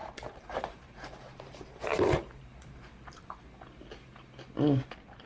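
Close-miked eating of seafood-boil food: biting and chewing with soft wet mouth clicks, and one loud crunching bite about one and a half seconds in.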